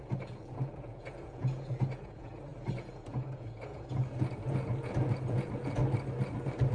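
Computerized sewing machine stitching a buttonhole with a one-step automatic buttonhole foot, running steadily with rapid stitch ticks throughout.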